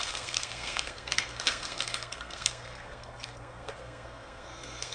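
Plastic snack wrapper crinkling and crackling as it is opened by hand: a quick run of crackles for the first few seconds, then thinning out to a few soft rustles.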